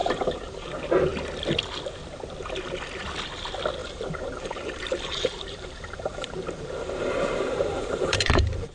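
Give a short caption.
Paddling a small boat on a river: paddle strokes splashing and dripping in the water, with irregular knocks against the hull.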